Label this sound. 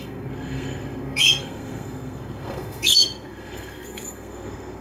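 conure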